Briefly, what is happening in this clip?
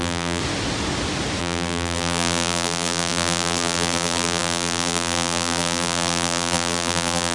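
Waterfall pouring into its plunge pool.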